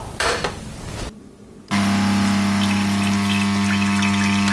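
Two short knocks near the start. About two seconds in, the espresso machine's pump starts running with a steady hum, pushing water through the empty portafilter into a glass for a rinse cycle.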